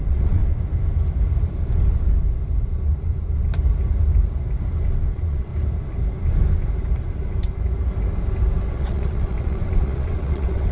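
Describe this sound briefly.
Steady low rumble of a small car driving, heard from inside the cabin: engine and tyre noise, with a few faint clicks.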